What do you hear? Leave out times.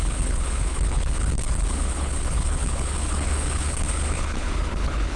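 Loud, steady engine and road rumble inside a vehicle driving at highway speed, picked up by a dashboard camera.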